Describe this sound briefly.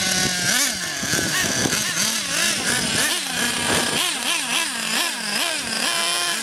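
Nitro RC buggy's small two-stroke glow engine revving up and down in quick bursts as the car is driven.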